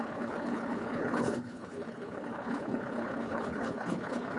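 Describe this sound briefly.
Scania V8 diesel truck engine idling with a steady, even running sound.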